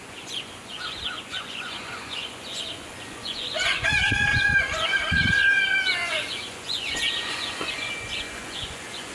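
A rooster crowing once, a single long call of about two and a half seconds starting about three and a half seconds in, over scattered light bird chirps.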